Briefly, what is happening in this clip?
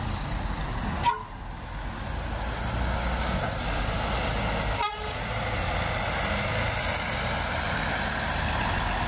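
Scania double-decker coach's diesel engine running as the bus pulls away and drives close past.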